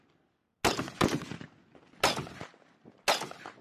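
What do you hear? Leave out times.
Rifle fire.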